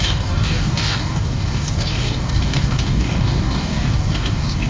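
Fried rice being stir-fried in woks over gas burners. The burners make a steady low rush, the food sizzles, and metal spatulas scrape and clink against the woks now and then.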